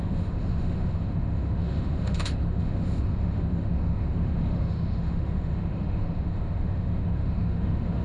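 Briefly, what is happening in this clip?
Volvo FH 540 truck's 13-litre six-cylinder diesel and road noise: a steady low drone while cruising on the highway.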